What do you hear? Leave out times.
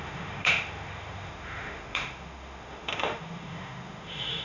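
Plastic makeup compacts and cases clicking and knocking as they are handled, wiped and set down into a clear plastic storage box: about six separate sharp clicks.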